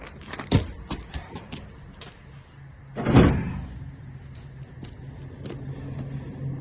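Clinks and knocks of a car battery and its terminals being handled and set in place, with a louder scrape or thump about three seconds in. A steady low hum starts about two seconds in.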